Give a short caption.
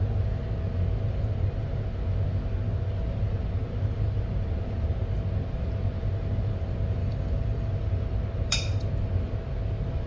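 Occasional clinks of cutlery and dishes.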